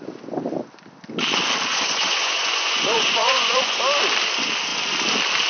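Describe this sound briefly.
Hose-end foam gun spraying soapy water onto a car's body panels.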